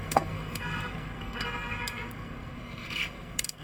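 Hand tools and parts being handled at a scooter's cylinder head cover as a socket wrench is set onto a cover bolt: a few sharp metal clicks, the last ones in a quick cluster near the end, with faint rubbing between them.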